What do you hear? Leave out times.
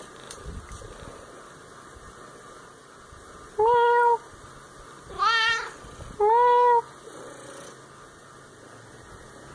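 A domestic cat and a person trading meows back and forth, about eight calls in all: quieter meows that arch up and down in pitch alternate with louder meows held level on one pitch.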